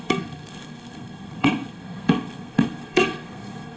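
A steel knife knocking against a ceramic plate and the cake on it: five sharp knocks spread over about three seconds, the first and last with a short ringing tone.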